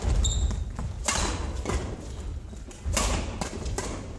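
Badminton doubles rally: sharp cracks of rackets striking the shuttlecock, the loudest two about two seconds apart, over thudding footsteps on a wooden court floor. A brief shoe squeak comes just before half a second in.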